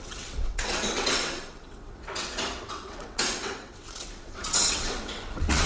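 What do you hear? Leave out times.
Mandarin oranges being peeled by hand, the rind tearing and rustling, while people chew the segments, with irregular small clicks and knocks of plates and tableware.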